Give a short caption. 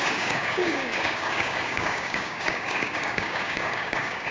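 Audience applauding steadily.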